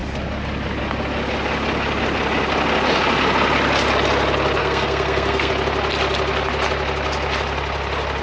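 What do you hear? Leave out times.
Mercedes Unimog U1700L truck's diesel engine running steadily as it drives slowly over loose gravel, with tyre rumble and scattered stone clicks under the wheels.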